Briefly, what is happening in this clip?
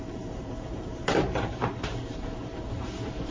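A pot of water at a rolling boil with angel hair pasta cooking in it, under a steady low hum.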